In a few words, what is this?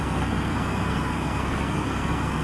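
diesel engine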